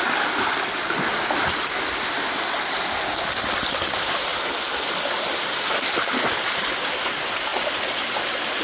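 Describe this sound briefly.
Muddy, flood-swollen creek rushing steadily, with a few brief knocks near the bank.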